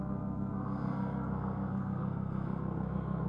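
Helicopter drone: a low, steady hum with a regular beat, no voices over it.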